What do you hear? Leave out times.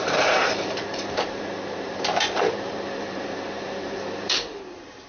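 Kindermann slide projector: a steady hum runs under sharp mechanical clacks and clicks.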